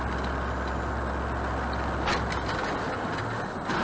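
Vehicle engine and road noise heard from inside the cab while driving along a highway, with a steady low hum. A short knock comes about two seconds in.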